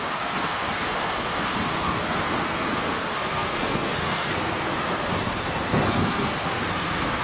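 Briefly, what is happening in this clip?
Steady rush of water pouring over a dam spillway.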